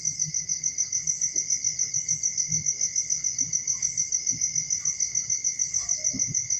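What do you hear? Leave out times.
A cricket chirping steadily in rapid, even pulses, with faint scratches of a marker drawing on a whiteboard.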